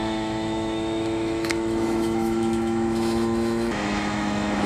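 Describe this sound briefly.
Radio-controlled scale Stinson Voyager model airplane in flight, its motor and propeller droning steadily overhead.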